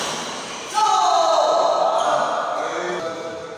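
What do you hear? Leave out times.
Badminton doubles play in a large echoing hall: repeated sharp cracks of rackets striking the shuttlecock, shoes squeaking on the court floor, and players and onlookers calling out.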